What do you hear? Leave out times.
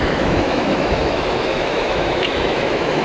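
Water rushing steadily over a small concrete weir into an irrigation canal.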